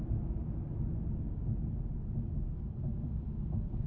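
Tyre and road rumble inside a Toyota Celsior's cabin: new Bridgestone Regno GR-XII tyres rolling over coarse red tunnel paving, heard as a steady low rumble.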